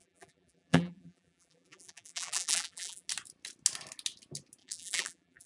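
A single sharp tap about half a second in, then irregular crinkling and tearing of a plastic trading card pack wrapper being pulled open by hand; it is a pack that is harder to open than the rest.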